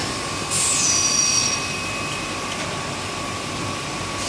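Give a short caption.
Toilet-paper roll wrapping and bundling machine running, a steady mechanical clatter with a thin steady whine. Two short high squeals fall in pitch early on, and occasional clacks come from the moving mechanisms.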